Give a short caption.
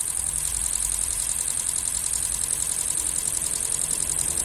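Fuel-injector test bench running a flow-equalisation test: the injectors pulse continuously and spray test fluid into the graduated cylinders. A steady high-pitched hiss sits over a low rumble.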